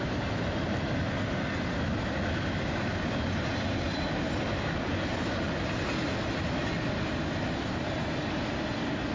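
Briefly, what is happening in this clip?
Intermodal freight train cars passing at speed, a steady, loud rumble of steel wheels on the rails.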